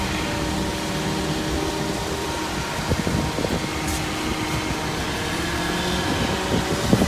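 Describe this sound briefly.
Steady car noise heard from inside the cabin while driving: a low rumble with held tones, and a few short knocks.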